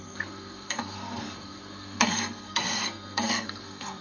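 Metal spoon stirring lemon slices and salt into the water inside a stainless steel teakettle, scraping against the kettle in about five short strokes. The salt and lemon are being mixed in to dissolve the limescale.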